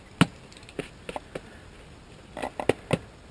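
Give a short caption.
A climber's hands and gear on sandstone close to the camera.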